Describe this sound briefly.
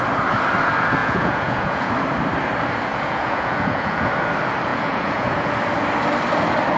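Boeing 767-300 airliner's jet engines running as it rolls along the runway after landing.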